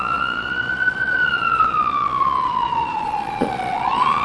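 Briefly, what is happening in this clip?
Emergency vehicle siren wailing in slow rising and falling sweeps.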